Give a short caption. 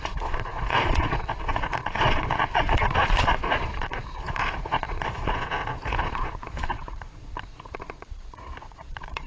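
Footsteps crunching over loose stones and cobbles.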